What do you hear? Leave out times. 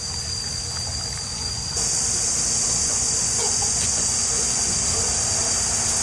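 Steady outdoor ambience: an even hiss with a constant high-pitched drone.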